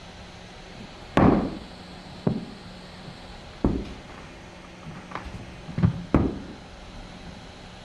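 Quadruped robot dog's feet knocking on a wooden floor as it steps about: about seven irregular knocks, the loudest about one and a half seconds in, over a steady low hum.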